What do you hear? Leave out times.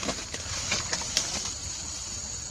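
Steady high-pitched chirring of insects, with faint scattered rustles and clicks from movement on dry ground.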